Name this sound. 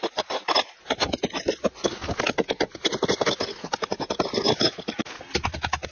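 hammer and chisel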